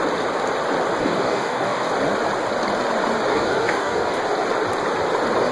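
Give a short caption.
Shallow rocky creek flowing steadily over stones, an even rush of water with no break.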